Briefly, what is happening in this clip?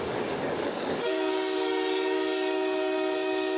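Locomotive air horn on an MLW S-12 diesel switcher, heard from inside the cab, sounding a chord in two long blasts, one short and one long: the standard North American signal for a grade crossing. Between the blasts the train's running noise fills in.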